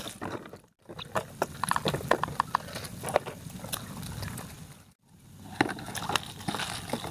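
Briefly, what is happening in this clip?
Wet crackling, clicking and rustling as live shrimp and crabs are handled and sorted on a plastic tarp, with a steady low hum underneath.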